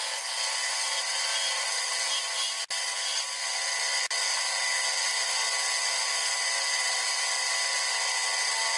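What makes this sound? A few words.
wood lathe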